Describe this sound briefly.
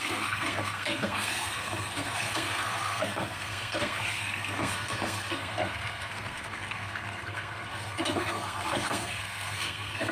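Chicken and mushrooms in oyster sauce sizzling in a stainless steel saucepan while a long-handled utensil stirs them. Scattered clicks and scrapes of the utensil against the pot.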